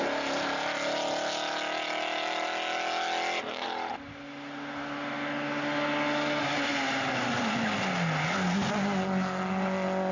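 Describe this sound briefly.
Race cars driven flat out past the roadside one after another, engines revving high and dropping back through gear changes. First a small rally car.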